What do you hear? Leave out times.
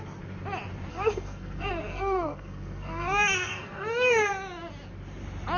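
Infant crying: a string of wailing cries with short, quieter sobs between them.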